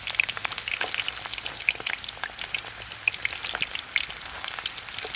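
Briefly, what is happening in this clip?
Hot oil sizzling and crackling around a whole plucked bird deep-frying in a clay pot.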